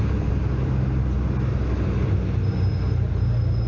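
Engine of an open-sided tourist shuttle bus running steadily as it drives along, heard from on board, a steady low hum. A faint high beep repeats in short dashes through the second half.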